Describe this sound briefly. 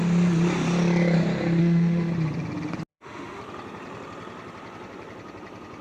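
Motor vehicle traffic passing, with engine pitch rising and falling.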